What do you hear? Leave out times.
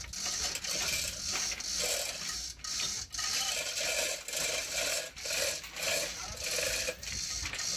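Continual metallic clinking and rattling: many quick irregular knocks of metal on metal.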